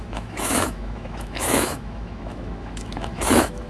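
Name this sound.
noodle slurping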